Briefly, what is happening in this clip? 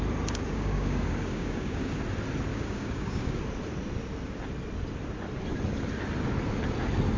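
Steady low rumble of wind and road noise while riding a city bicycle along a street with car traffic.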